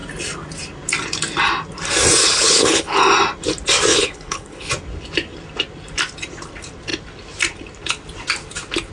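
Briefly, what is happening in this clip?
Close-miked eating sounds of braised pork knuckle being torn apart by hand and chewed: many short mouth clicks.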